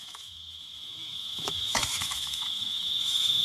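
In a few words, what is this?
chopping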